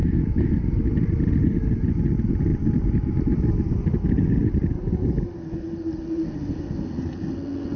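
Wind buffeting the microphone of a bike-mounted camera while riding, with road-bike tyres rolling on asphalt: a heavy, low rumble that lessens a little about five and a half seconds in.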